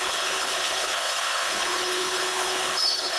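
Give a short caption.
Plunge router running with a steady high whine.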